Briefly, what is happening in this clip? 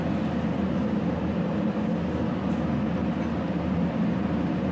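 A steady mechanical hum runs throughout.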